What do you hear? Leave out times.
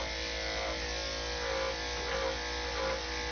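Electric dog grooming clippers fitted with a #5 blade, running with a steady hum as they shave a dog's thick coat.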